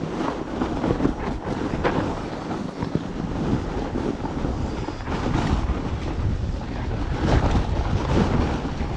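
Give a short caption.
A fat bike riding over packed snow, with wind rushing on the microphone and frequent knocks and rattles from the bike over bumps.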